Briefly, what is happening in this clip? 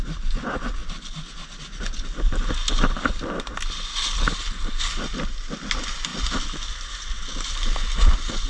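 Footsteps pushing through brush and dry leaf litter, with leaves and branches rustling and irregular twig snaps and cracks.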